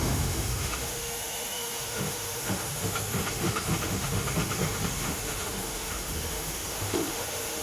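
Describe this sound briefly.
Steam rotary snow blower: steam hissing with the fast, regular beats of its steam engine.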